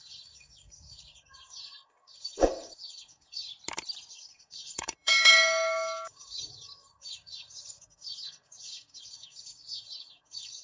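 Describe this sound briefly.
Many small birds chirping all through, a thick stream of quick, high chirps.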